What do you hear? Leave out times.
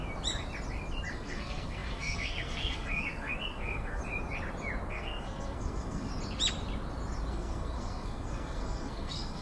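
Small birds chirping and twittering on and off, over a steady low background rumble, with a few sharp clicks.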